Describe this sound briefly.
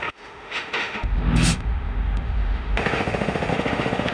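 Construction-site sounds in quick succession: a mini-excavator's engine rumbling as its bucket digs sand.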